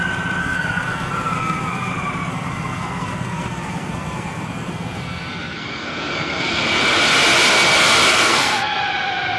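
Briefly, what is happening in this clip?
Turbofan engines of a landing C-5M Super Galaxy, four General Electric F138 turbofans, whining with a pitch that slowly falls as they spool down.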